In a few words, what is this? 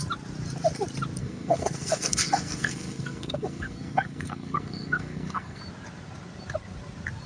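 grey francolin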